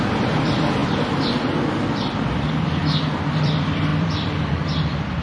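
A short, high, falling chirp, like a small bird calling, repeated about every two-thirds of a second over a steady background hiss with a faint low hum.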